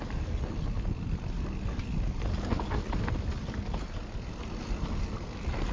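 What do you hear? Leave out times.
Mountain bike riding fast over a rough dirt trail: tyres rumbling over the ground, the bike rattling and clattering without pause, and wind buffeting the microphone.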